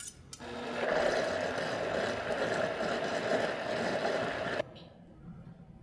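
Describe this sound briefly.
A quick series of light clinks against a plastic blender jar.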